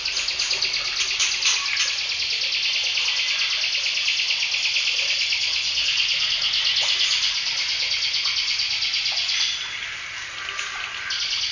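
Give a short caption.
Juvenile white-rumped shamas, about two months old, singing a continuous fast, high chatter.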